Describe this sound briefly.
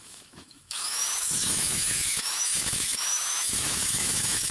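Angle grinder with an abrasive cut-off disc cutting a row of short slits into the rim of a thin steel pail.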